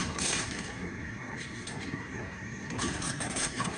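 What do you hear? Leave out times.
Metal kitchen tongs clicking and tapping as fried chicken tenders are picked up and set down on a metal serving platter: a few light, scattered clicks.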